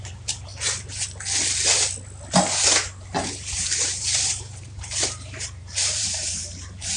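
Clear plastic wrapping crinkling and rustling faintly in many short bursts as it is pulled off and bunched up by hand.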